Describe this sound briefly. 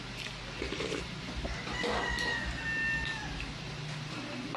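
Eating sounds.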